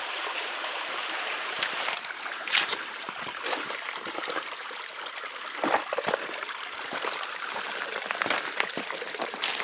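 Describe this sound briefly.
Water trickling steadily over the rocks of a small creek.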